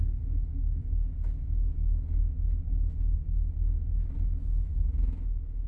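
Double-decker bus driving, heard from the front of its upper deck: a steady low rumble of engine and road noise.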